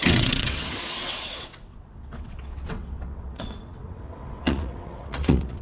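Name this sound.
power tool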